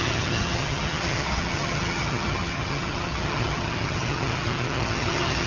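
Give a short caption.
Busy road traffic: vehicles passing close by one after another over a steady low rumble.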